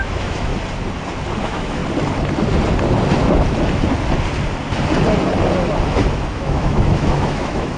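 Steady wind buffeting the microphone, mixed with sea waves washing against the breakwater tetrapods, starting suddenly a moment in.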